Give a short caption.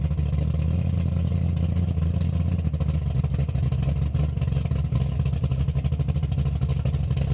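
A car's engine and exhaust drone with road noise, heard from beneath the car beside the rear axle while it drives.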